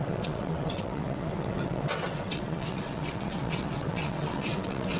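Metal spatula scraping and knocking irregularly against a kadhai as coriander seeds, peanuts and dals fry in a little oil. Under it runs a loud, steady low rumble of the kitchen.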